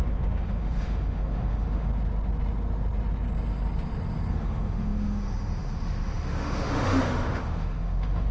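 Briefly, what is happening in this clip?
Cab-interior drone of a MAN TGX 440 truck's straight-six diesel running on the road, its note and load shifting a few times.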